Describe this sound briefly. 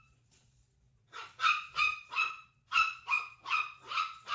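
A 10-week-old Chihuahua puppy barking.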